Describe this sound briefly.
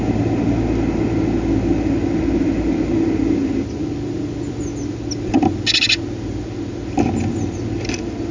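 Steady low engine-like hum, as of a motor vehicle running nearby.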